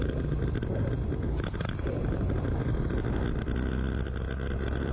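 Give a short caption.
Motorcycle engine running under way, with wind rushing past the handlebar-mounted camera.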